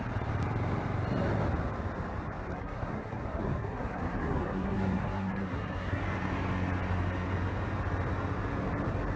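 Vehicle engine running with a steady low hum and road noise while driving along, with no sudden impacts.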